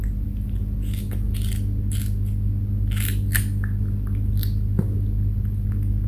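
Baby macaque chewing a mouthful of bitter melon: faint wet crunching and mouth clicks, with one sharp click about three and a half seconds in, over a steady low hum.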